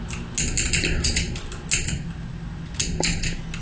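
Computer keyboard keys tapped quietly: a quick run of several keystrokes about a second in, a single tap or two after, and a few more near the end.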